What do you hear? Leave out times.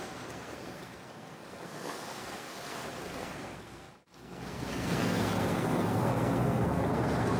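Wind buffeting the microphone and choppy sea washing against a boat, over a low steady engine hum.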